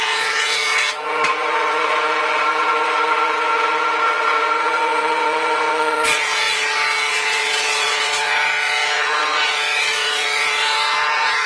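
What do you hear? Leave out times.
Jointer running with a steady motor whine as a solid oak board is fed over its cutterhead. The rough cutting noise comes and goes.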